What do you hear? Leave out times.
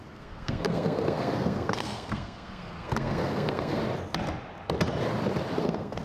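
Skateboard riding on ramp-armor-surfaced mini ramps: wheels rolling, with repeated sharp clacks and knocks as the board hits the ramps and slides across a metal rail, in a string of short cuts.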